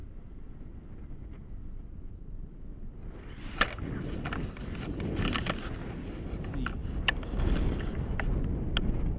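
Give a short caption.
Wind rushing over an action camera's microphone in paraglider flight, a loud low rumble that swells and eases in gusts.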